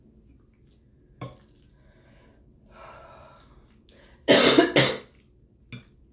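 A woman coughs twice, two loud, short coughs about half a second apart, a little past the middle.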